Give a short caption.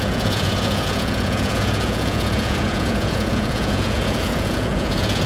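Asphalt paver's diesel engine running steadily while it lays asphalt, a continuous heavy engine hum.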